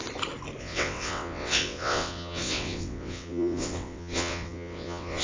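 Close-miked chewing of a person eating: irregular wet smacks and small clicks of the mouth, several a second, with a few sharper ones about one and a half, three and a half and five seconds in.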